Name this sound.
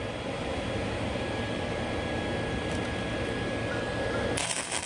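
welding arc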